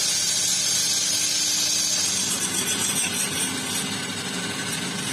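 Wood lathe running while a turning chisel cuts into the spinning wooden handle, a steady machine noise.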